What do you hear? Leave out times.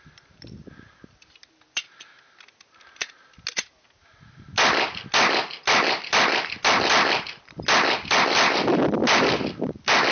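Springfield Armory XD 9mm pistol firing.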